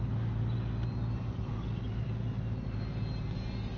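Blade 70 S micro RC helicopter in flight, a steady low hum from its rotor with a faint high whine from its motors over it.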